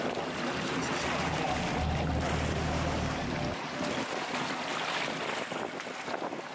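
Seawater rushing and churning along the hull of a sportfishing boat under way, with wind buffeting the microphone and the boat's engine running underneath. A low hum is stronger for about a second and a half in the middle, and there are a few light knocks near the end.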